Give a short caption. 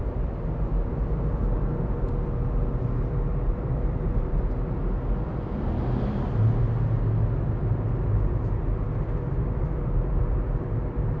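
Car driving, heard from inside the cabin: steady engine and tyre rumble while passing through a road tunnel.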